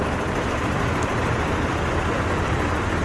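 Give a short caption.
Truck engines running steadily as a slow convoy of trucks, including a flatbed tow truck and a heavy wrecker, rolls past at walking pace.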